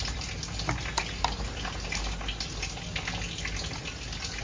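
Pickled cucumbers being lowered with metal tongs into a plastic jar of brine: light splashing with scattered small clicks and a sharper click near the end, over a steady low hum.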